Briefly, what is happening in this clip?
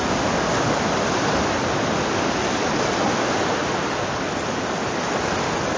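Sea waves washing ashore: a steady rush of surf.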